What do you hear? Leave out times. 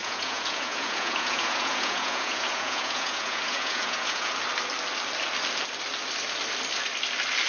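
Takoyaki batter sizzling steadily in the hot cups of an iron takoyaki griddle, an even hiss.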